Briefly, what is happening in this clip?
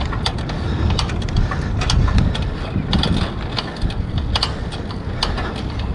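Rental bike rolling along a concrete path.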